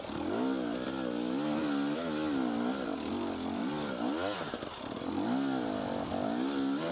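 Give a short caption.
Enduro dirt bike engine revving up and down constantly under the rider's throttle as it picks its way over rocky trail.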